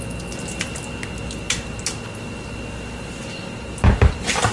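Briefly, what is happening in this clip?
Metal spoon working wet cornbread dressing in a speckled enamel roasting pan: scattered clinks and knocks of the spoon against the pan, with soft wet squishing of the mixture. A faint steady high tone runs underneath.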